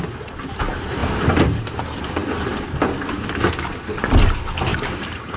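Water pouring from a metal spout into a full basin, splashing and gurgling unevenly, with a low rumble underneath.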